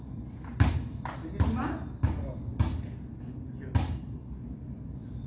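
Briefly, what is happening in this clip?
A basketball bouncing hard on concrete.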